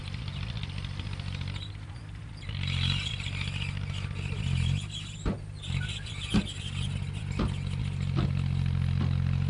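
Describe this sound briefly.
Komatsu D20P bulldozer's diesel engine running steadily under load.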